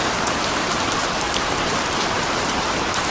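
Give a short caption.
Steady recorded rain, an even hiss of rainfall with scattered sharp drop ticks.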